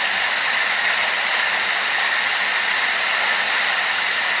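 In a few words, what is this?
insects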